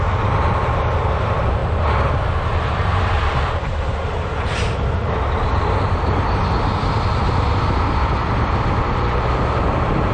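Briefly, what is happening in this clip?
A Mack dump truck's diesel engine running under way, a steady low rumble mixed with road noise, heard from a camera mounted outside the cab.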